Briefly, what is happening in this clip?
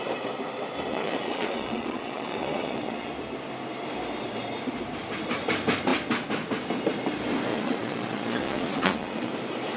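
Freight train's container flatcars rolling past close by.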